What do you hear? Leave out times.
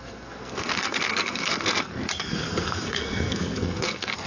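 Inline skate wheels rolling over rough pavement as a steady rush of noise. After an abrupt cut, a rapid run of clacks and knocks follows, with a few brief high squeaks, as the skates' frames land on and grind along a metal rail.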